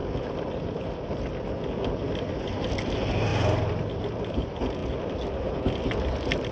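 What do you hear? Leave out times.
Motorcycle engine running with tyre and wind noise while riding, heard from the rider's seat.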